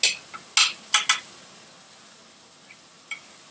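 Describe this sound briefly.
A serving utensil clinking and scraping against a glass dish as food is scooped out for plating.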